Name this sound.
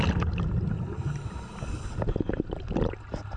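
scuba bubbles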